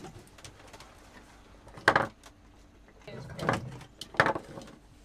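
A dog knocking and pushing its bowl around on a wooden floor, with a few separate clattering knocks: a loud one about two seconds in, several more in the second half and one near the end. It is the dog's way of asking for food.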